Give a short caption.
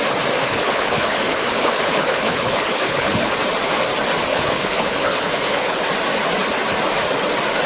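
Rushing water of a river pouring over rocks in small cascades, a steady even rush with no change.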